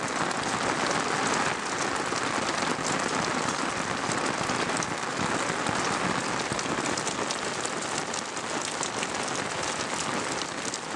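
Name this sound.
rain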